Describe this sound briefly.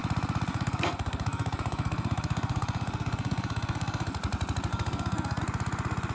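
A circa-1970 Gravely walk-behind tractor with a brush-hog attachment: its engine runs steadily at a loud, even drone while the two stacked rotary blades spin as it is pushed into brush.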